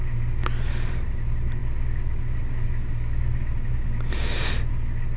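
Steady low hum of industrial machinery, with a faint click about a second in and a short burst of hiss about four and a half seconds in.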